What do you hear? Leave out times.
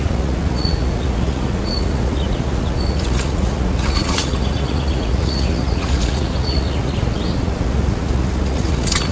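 Wild boar moving in a muddy wallow, the water sloshing and splashing now and then, over a steady low background rumble.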